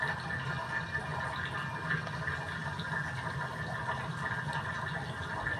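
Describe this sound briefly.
Steady hiss of a lit gas stove burner heating an opened tin can.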